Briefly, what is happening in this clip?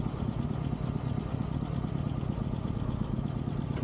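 Harley-Davidson Sportster Forty-Eight's air-cooled V-twin running under way, its pitch rising and falling as the throttle opens and closes.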